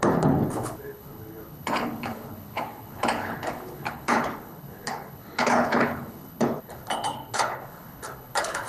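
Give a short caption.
Workshop handling sounds: tools and parts knocking, clicking and scraping against each other at an uneven pace.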